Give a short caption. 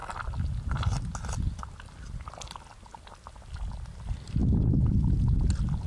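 A metal ladle stirring a pot of stewing abgoosht over a wood fire, with one ringing clink against the pot and two runs of rapid clicking scrapes.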